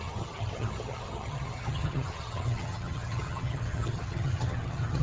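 Outdoor ambience: an even hiss, with wind buffeting the phone's microphone in an uneven low rumble from about two seconds in.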